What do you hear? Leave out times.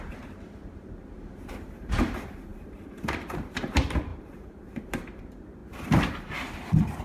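Cardboard wine-bottle carton with cardboard dividers rustling, scraping and knocking as a Bengal cat paws and pushes its head into the compartments. Irregular short knocks and scrapes come in clusters.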